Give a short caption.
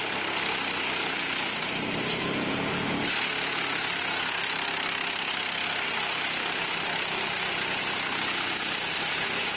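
Mobile wood chipper running under load as a crane grapple feeds it branches and brush, a continuous loud engine sound mixed with the hiss of wood being chipped and blown out.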